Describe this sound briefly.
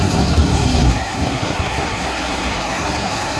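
Gleaner S98 combine harvester running as it makes its first cut into wheat.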